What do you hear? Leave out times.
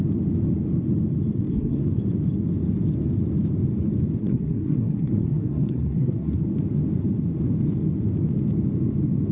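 Jet airliner cabin noise heard at a window seat in flight: a loud, steady low rumble of the engines and the air rushing past the fuselage.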